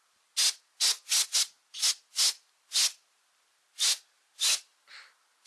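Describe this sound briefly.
Handheld compressed-air blow gun fired in about a dozen short, loud blasts in quick, irregular succession, blowing dust out of a computer case.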